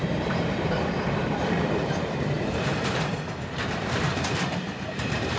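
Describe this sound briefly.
Electric freight train approaching and passing.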